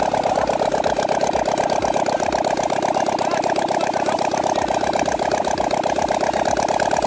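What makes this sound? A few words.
kart engine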